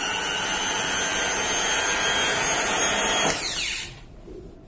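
APR mini grinder (rotary tool) with its flexible shaft attached, running at speed with a high-pitched whine; about three and a half seconds in it is switched off and the whine falls in pitch as the motor spins down, gone by about four seconds.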